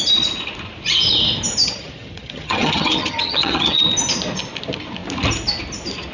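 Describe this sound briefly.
Small caged finches (European goldfinches, a linnet and a canary) twittering in several short trilled phrases.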